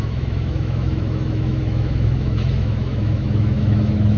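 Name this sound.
motor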